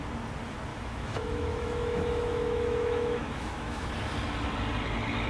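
Street traffic at a city intersection: a steady low rumble of passing vehicles. A single steady tone starts with a click about a second in and holds for about two seconds.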